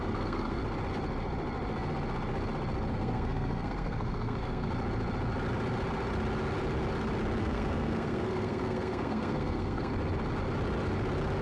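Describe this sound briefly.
Royal Enfield Bullet motorcycle's single-cylinder engine running on the move, under a loud, even rush of wind noise.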